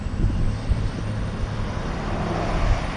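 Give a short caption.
V/Line VLocity diesel multiple unit passing close by, its underfloor diesel engines giving a steady low rumble.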